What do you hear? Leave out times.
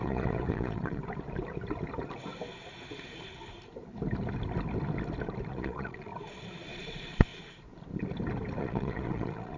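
Scuba diver breathing through a regulator.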